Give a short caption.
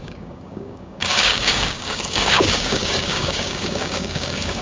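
A hand in a disposable plastic glove mixes raw minced-meat filling in a wooden bowl.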